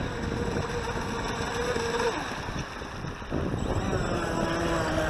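Volantex Atomic 792-4 RC race boat's electric brushless motor whining steadily as it runs on the water. The whine drops away about two seconds in and returns at a lower pitch near the end as the boat comes in toward shore. Wind rumbles on the microphone throughout.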